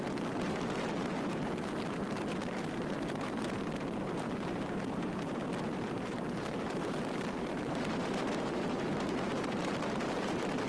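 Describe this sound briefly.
Microlight trike's engine and pusher propeller running steadily in cruise flight, loud and unchanging, mixed with wind rushing over the pod and the microphone.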